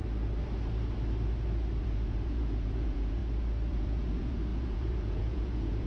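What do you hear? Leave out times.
Steady low rumble heard inside the cabin of a Boeing 777-200ER taxiing with its Rolls-Royce Trent 892 engines at idle.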